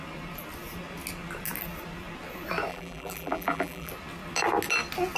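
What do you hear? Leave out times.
Metal spoon and fork clinking and scraping against a plate while eating: scattered sharp clicks.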